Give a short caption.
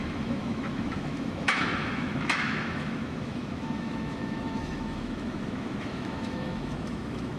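Tatra T3 tram running over the tracks and points of a junction.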